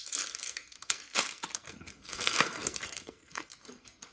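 The foil wrapper of an Optic basketball trading-card pack crinkling as it is torn open by hand. The dense crackling thins out in the last second.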